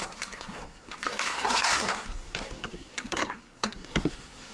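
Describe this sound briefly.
Water splashing and sloshing in irregular bursts, a run of short splashy slaps and gurgles.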